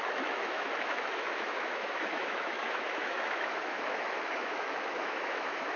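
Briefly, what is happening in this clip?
Shallow mountain creek running over a rocky, cobbled bed.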